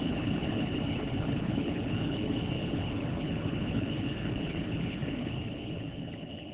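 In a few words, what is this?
diesel locomotive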